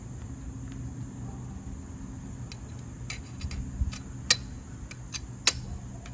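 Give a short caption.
Chert being struck against the steel of a folding saw, flint-and-steel style: a string of sharp clicks, about nine loud strikes at uneven spacing with fainter ones between, over a steady background hum. The chert's striking edge is worn dull, so it takes many strikes to catch the char cloth.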